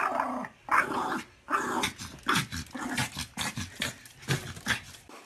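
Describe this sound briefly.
Dogs vocalising: a quick run of short yips.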